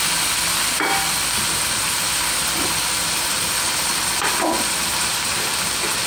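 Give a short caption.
Chicken pieces with carrots and green peas sizzling in a pan while being stirred, with a few sharp knocks of the spatula against the pan.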